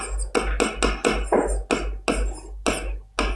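Marker pen writing on a board: a quick run of short tapping and scratching strokes, about four a second.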